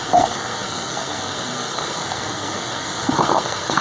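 A man sipping stout from a glass: one short slurp about a third of a second in, then the room goes quiet apart from a few faint mouth and breath sounds near the end.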